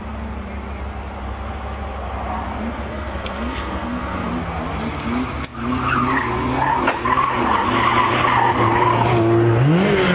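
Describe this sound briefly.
Kia Picanto rally car's engine revving hard.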